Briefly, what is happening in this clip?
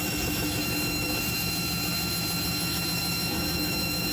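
Old Samsung front-loading washing machine on its final spin at 400 rpm with a load of sneakers in the drum, running with a steady whir and hum.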